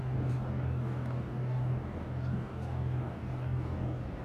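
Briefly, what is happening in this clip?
Outdoor ambience dominated by a steady, low engine-like hum that swells and fades a little, with a few faint clicks.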